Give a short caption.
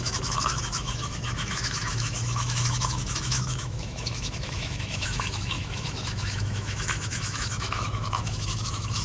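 Several people brushing their teeth with manual toothbrushes: a steady scratchy scrubbing of bristles against teeth, with a low hum underneath.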